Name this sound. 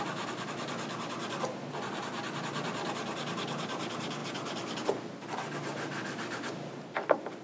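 crayon on paper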